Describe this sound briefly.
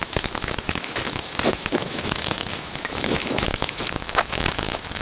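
Rapid, irregular clicking and scraping of a metal wrench turning out the half-inch bolts that hold a pressure washer's pump to the bottom of its engine.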